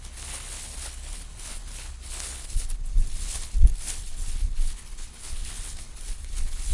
Something moving through the bushes
Something ( my dog ) following you through the bush not so subtly
bushes, nature, scrub, stalker